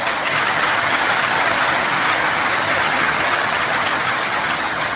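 Large seated audience applauding, steady clapping that tapers off near the end.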